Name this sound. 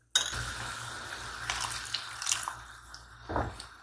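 spoon stirring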